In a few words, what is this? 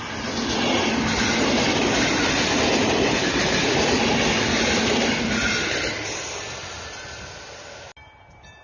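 train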